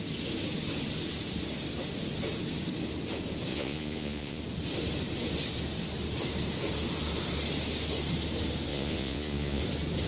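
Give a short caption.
Passenger coaches of a departing Thai rapid train rolling steadily past on the platform road: a continuous rumble of steel wheels on the rails with repeated clicks over the rail joints.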